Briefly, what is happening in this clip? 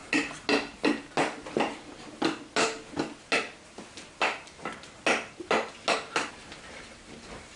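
A wooden spoon and another kitchen utensil striking each other again and again in a mock sword fight.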